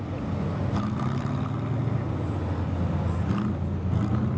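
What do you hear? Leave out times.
Half-track armoured personnel carrier driving on dirt, its engine running steadily with small rises and falls in pitch, and a few sharp clanks.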